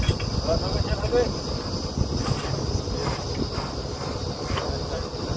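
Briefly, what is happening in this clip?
Truck-mounted borewell drilling rig's engine running with a steady low rumble, under a steady high-pitched buzz.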